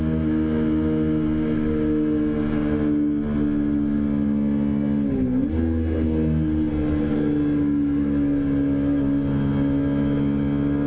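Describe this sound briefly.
2008 Kawasaki Ninja 250R's parallel-twin engine running hard under way, heard from on board the bike.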